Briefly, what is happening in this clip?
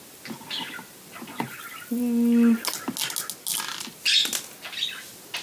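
Small clicks, taps and rattles of hands handling craft supplies on a tabletop: a plastic glue stick set down and seed beads being handled.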